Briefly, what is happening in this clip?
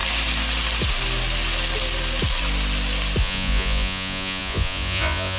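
Chopped onions sizzling in hot oil in a metal kadai, the oil already tempered with crackled mustard seeds.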